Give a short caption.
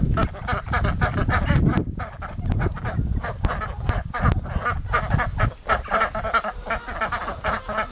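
A flock of domestic ducks quacking and chattering in quick, overlapping calls, over a low rumbling noise.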